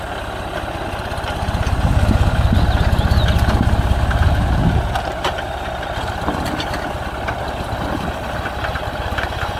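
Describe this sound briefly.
Tractor diesel engine running steadily under load as it drags a trenching blade through the soil.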